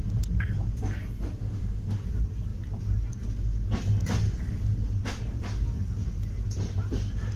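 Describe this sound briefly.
Inside a Shatabdi Express coach running at speed: a steady low rumble from the wheels and carriage, with bursts of sharp clicks and rattles at times, typical of the wheels crossing rail joints and points while running through a station.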